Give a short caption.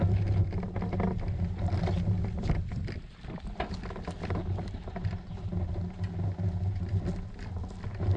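Bicycle ridden over a sandy forest dirt track, heard through a GoPro mounted on the bike: a steady low drone with frequent rattles and knocks from the bumps.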